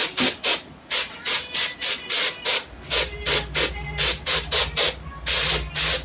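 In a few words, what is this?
compressed air can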